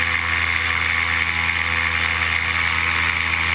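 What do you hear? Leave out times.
Paramotor engine and propeller running steadily at cruise power, heard up close from the pilot's own rig as a constant drone.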